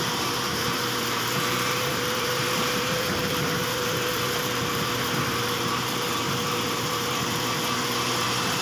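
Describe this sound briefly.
A Massey Ferguson 260 tractor's diesel engine running under way as the tractor drives along.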